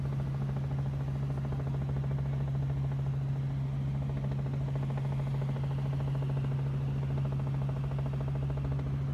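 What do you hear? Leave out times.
Helicopter in steady flight heard from inside the cabin: an unchanging drone of engine and rotor with a strong even low hum.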